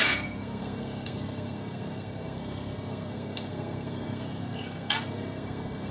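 A steel spatula clinking and scraping against a nonstick frying pan while stirring cumin seeds in hot oil: one louder clatter just after the start, then a few light clicks. A steady low hum runs underneath.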